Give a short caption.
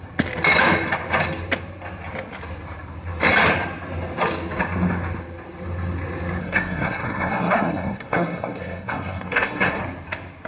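Komatsu hydraulic excavators' diesel engines running steadily, with several sharp clanks of the steel bucket and stone against rock.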